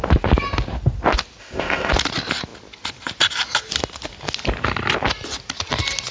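Scattered knocks, scuffs and rustles of a handheld camera being moved and handled, with a few sharper knocks in the first half.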